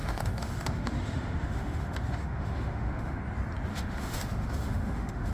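Steady low outdoor rumble, with a few light clicks as a phone is pressed into the spring clamp of a drone's remote controller.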